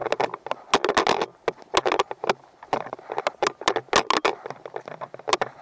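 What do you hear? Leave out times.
A loosely secured GoPro camera rattling and knocking in its mount: a fast, irregular run of sharp clicks over a rustling noise.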